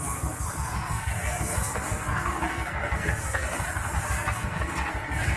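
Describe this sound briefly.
An engine idling steadily with a low, even pulsing, with voices in the background.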